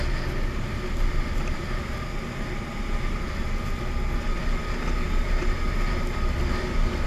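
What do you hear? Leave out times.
ATV engine running steadily as the machine is ridden along a snowy trail, with an uneven low rumble from the ride.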